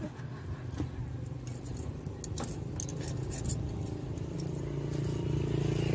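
A motor engine running with a steady low hum that grows louder near the end, with a few metallic clicks and scrapes as the metal lid is lifted off the cast cookie mold.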